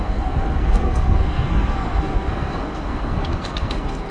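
Wind buffeting the handlebar-mounted action camera's microphone with the low rumble of road bike tyres on a paved path while riding. A faint steady tone runs underneath, and a few light ticks come near the end.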